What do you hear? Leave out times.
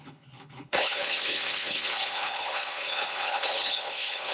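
Circular saw cutting through pine board.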